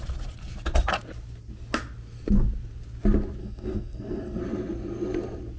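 A few separate knocks and thumps of an iMac being handled and laid flat on its back on a table, the loudest about two seconds in.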